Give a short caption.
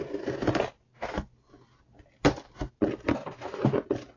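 Scissors slitting the packing tape along the seam of a cardboard shipping box.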